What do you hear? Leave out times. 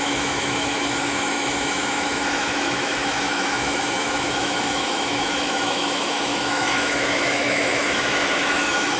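Handheld embossing heat gun blowing steadily, a fan-driven rush of hot air with a constant hum and a higher whine, melting clear embossing powder.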